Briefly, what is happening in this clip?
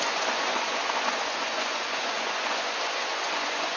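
Heavy rain falling steadily, a dense even hiss with scattered patter of drops.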